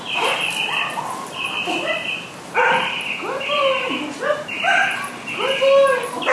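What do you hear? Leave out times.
A dog barking in short runs of several quick barks, with pauses between runs.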